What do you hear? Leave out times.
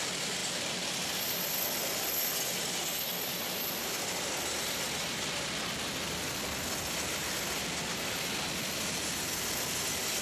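A long freight train of sliding-hood covered wagons rolling steadily past at close range: a continuous rumble of wheels on rail, with a thin high-pitched squeal over roughly the first two thirds.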